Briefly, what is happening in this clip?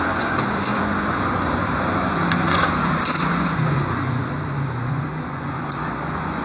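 Small metal parts of a sewing machine's hook assembly clicking and clinking as they are handled and separated.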